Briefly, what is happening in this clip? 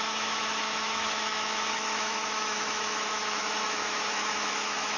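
Ninja countertop blender motor running at full speed, blending a fruit and spinach smoothie.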